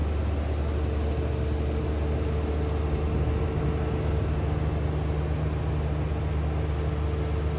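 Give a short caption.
Ditch Witch AT32 directional drill's engine running steadily with a low hum.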